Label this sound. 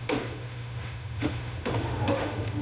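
stirring wok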